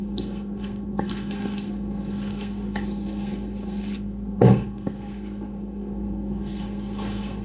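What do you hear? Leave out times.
Silicone spatula stirring and folding a creamy, mayonnaise-dressed macaroni salad in a large stainless steel bowl: soft squelching with light scrapes and taps against the metal, over a steady low hum.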